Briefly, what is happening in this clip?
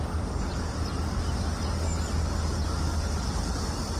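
Steady outdoor background noise.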